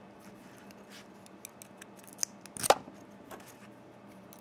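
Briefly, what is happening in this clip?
Scattered sharp metal clicks and clinks as a heavy steel padlock is handled and a tension wrench and lock pick are fitted into its keyway.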